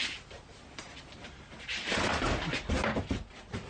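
Footsteps and shuffling on a workshop floor, with a short cluster of knocks and scuffs from about one and a half to three seconds in.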